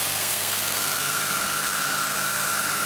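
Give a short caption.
1994 Ingersoll-Rand T3W truck-mounted water-well drill rig running steadily at its controls.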